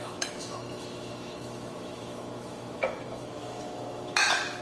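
Kitchen utensil work: a serving spatula scraping and tapping in a stainless frying pan as pasta is dished onto a ceramic plate, with sharp clicks about half a second and three seconds in. A louder clatter of dishes comes near the end, over a steady low hum.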